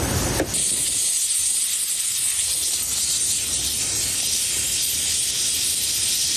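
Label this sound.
pressure cooker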